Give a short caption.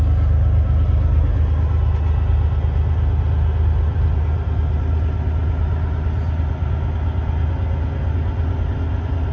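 Semi truck's engine and road noise heard inside the cab while driving slowly through town.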